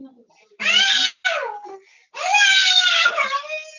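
A baby's high-pitched wailing cries heard over a video call: a short cry about a second in, a falling one right after it, and a longer drawn-out cry in the second half.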